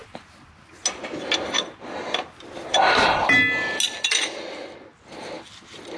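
Metal hand tools clinking and scraping against fuel line fittings on a diesel engine, with several sharp clicks and a brief metallic ring about three and a half seconds in.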